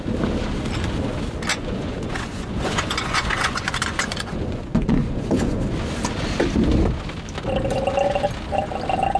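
Strong wind buffeting the SUV and rain drumming on the body, heard from inside the cabin as a steady low rumble, with knocks and clatters of kitchen gear being set down. A steady two-note tone sounds over the last two seconds.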